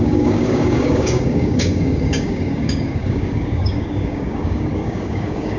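Northern Class 769 bi-mode multiple unit pulling out and passing close by: a steady low rumble, with four sharp clicks about half a second apart in the first half.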